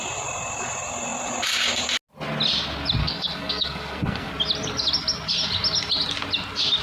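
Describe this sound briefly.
A brood of baby chicks peeping.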